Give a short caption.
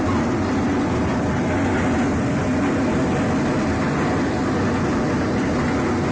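Amar maize thresher running steadily and loudly.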